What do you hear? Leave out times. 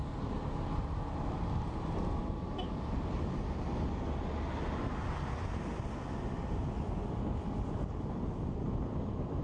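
Motorcycle ridden uphill at a steady pace: its engine runs under a loud rush of wind on the microphone, with tyre noise on the wet road.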